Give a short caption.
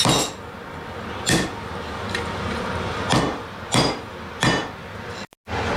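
Hand hammer striking a red-hot spearhead on an anvil.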